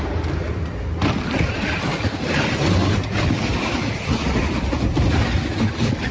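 Sled running down a slide track with a ridged, matted surface: a continuous rumble and rush that gets suddenly louder about a second in as the sled drops and picks up speed.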